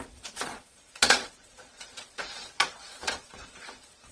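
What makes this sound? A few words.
plastic bottle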